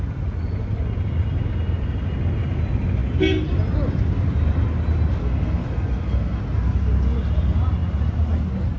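Steady low rumble of street traffic, with a short vehicle horn toot about three seconds in.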